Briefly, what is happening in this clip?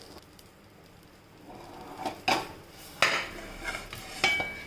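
Metal spatula knocking and scraping against a nonstick frying pan and a ceramic plate as a pizza is slid out of the pan onto the plate.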